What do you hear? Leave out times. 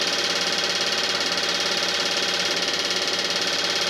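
Steady mechanical running of a film projector, a constant whir made of many steady tones that does not change for the whole stretch.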